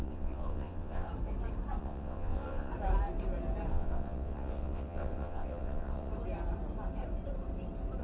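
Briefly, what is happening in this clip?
Running noise of a JR West 103 series electric train heard inside the cab.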